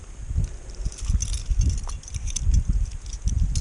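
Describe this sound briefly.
Metal fish-stringer chain and pliers clinking and jingling in the hands as a bass is unclipped for release, giving many small irregular clicks.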